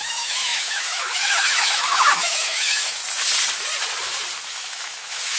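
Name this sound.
rain on tent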